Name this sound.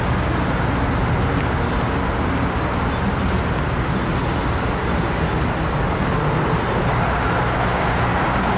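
traffic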